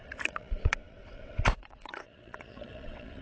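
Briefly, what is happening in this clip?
Pool water gurgling and sloshing around an action camera as it moves under and along the water surface, with frequent sharp knocks and clicks.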